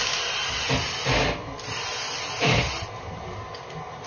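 Aerosol can of velvet food spray hissing in bursts of about a second each, with a short final burst near the end.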